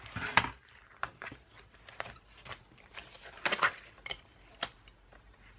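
A ring-bound planner being handled as a freshly punched paper page is fitted onto its metal rings: paper rustling and a series of sharp clicks and taps, the loudest about half a second in.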